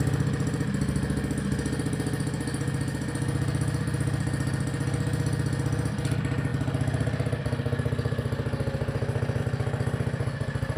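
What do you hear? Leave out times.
A few faint clicks.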